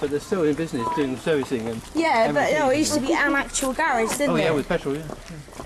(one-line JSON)
{"title": "Walk Three: Back of the garage", "date": "2010-10-04 16:38:00", "latitude": "50.39", "longitude": "-4.11", "altitude": "84", "timezone": "Europe/London"}